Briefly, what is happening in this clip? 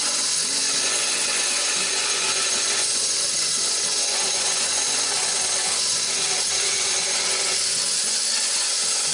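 Band saw running and cutting lengthwise into a wooden workpiece, ripping a long kerf for a joint.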